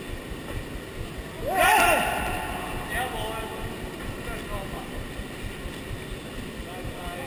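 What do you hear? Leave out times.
Crowd and hall noise around a kickboxing ring.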